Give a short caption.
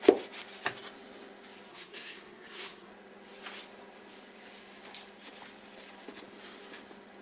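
Handling of a metal loaf tin with two baked toast loaves as its divider is worked loose: scraping and clicks.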